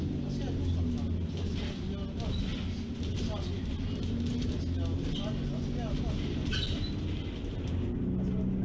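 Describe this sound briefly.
London bus engine running as the bus drives, heard from inside the passenger saloon, its low drone shifting in pitch as the bus speeds up and slows. Passengers' voices are heard in the background.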